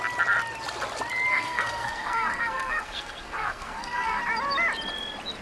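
Red-throated loons calling on the water: long, level, wailing notes broken by two runs of quick, arched, cackling notes.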